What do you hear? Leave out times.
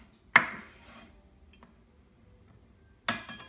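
Kitchen knocks and scrapes of a cleaver and a ceramic plate at a wooden chopping board.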